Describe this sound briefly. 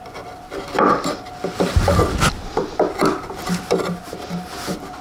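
A steel corner chisel worked by hand into the inside corner of a wooden box, scraping and cracking as it pares out the wood fibres, with a few sharp clicks.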